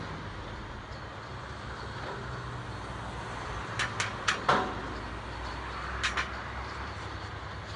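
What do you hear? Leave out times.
Diesel engines of a log truck and a log-handling machine running with a steady low rumble, with a few sharp knocks.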